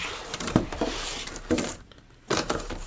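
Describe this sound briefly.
Cardboard packaging rustling and scraping as a large photo print is slid out of its box, a series of rustles with a few sharper knocks.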